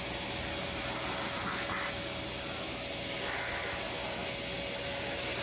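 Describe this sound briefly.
Bissell PowerForce Compact's 6.2-amp vacuum motor running steadily with a high whine, its bare belt spindle spinning while a stone is held against it to grind off rust.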